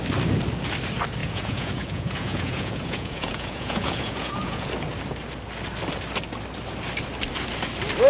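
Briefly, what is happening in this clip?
Horses moving on a dirt trail: an uneven run of soft hoof clops and tack clicks over a steady film-soundtrack hiss.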